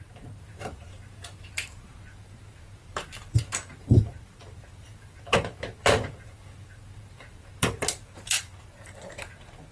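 Handling noise: scattered light clicks and knocks, about nine in all, the loudest a dull knock about four seconds in, over a faint low steady hum.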